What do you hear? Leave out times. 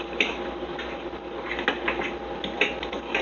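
Cutlery clinking and scraping against plates as people eat, in short, irregular clicks. A faint steady hum runs underneath.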